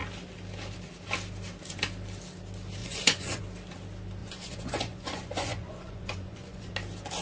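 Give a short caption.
Old book-page paper being handled and torn into collage scraps.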